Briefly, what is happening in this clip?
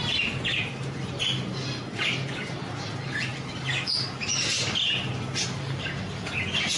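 Budgerigars calling in short chirps and squawks while flapping their wings in a water dish, over a steady low hum.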